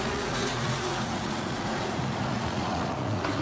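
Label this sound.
race car engine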